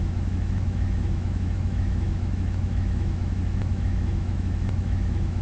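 Steady low hum with a faint hiss: background noise of the recording, with no other sound.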